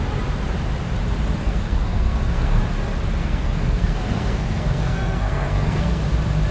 Cl., Medellín, La Candelaria, Medellín, Antioquia, Colombia - Entre las lomas y Palmas
Se escucha el flujo de vehículos en hora pico entre la Loma el Encierro y San Julián que se dirijen hacia la avenida Las Palmas.